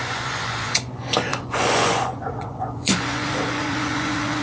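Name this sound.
cigar smoking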